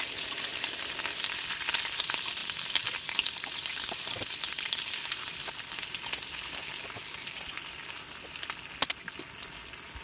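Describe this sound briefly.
Ham slices sizzling in a hot cast-iron skillet on a camp stove.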